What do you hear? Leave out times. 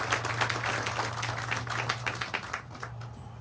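Seated audience applauding.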